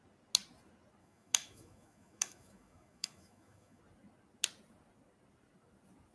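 Five sharp clicks at uneven gaps of about a second, from a device being handled while its sound volume is being set back up; a very faint short beep right at the start.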